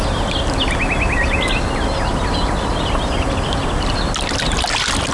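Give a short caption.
Water sloshing around a large hooked pike as it swims and turns at the surface.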